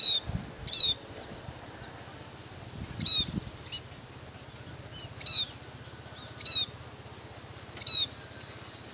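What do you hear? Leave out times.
Scaly-breasted munia calling.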